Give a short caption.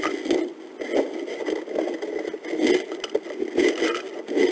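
Mexican gray wolves shuffling and pawing about in wood-chip bedding, making irregular scraping, rustling and crackling.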